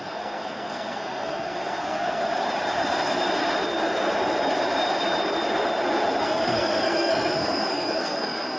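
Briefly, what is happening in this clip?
A Bombardier Flexity Outlook low-floor streetcar rolling past on its rails. The sound builds as it approaches, is loudest as it goes by, and fades as it moves away. Thin, steady high-pitched whines sit over the rolling noise, one of them dropping slightly in pitch as the car passes.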